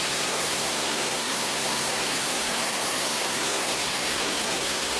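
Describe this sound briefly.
Nabegataki waterfall, a wide curtain of water falling from a rock overhang into its pool: a steady rush of falling and splashing water.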